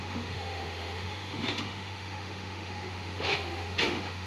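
An engine running steadily with a low hum, with three short noisy bursts over it about two, three and a half and four seconds in.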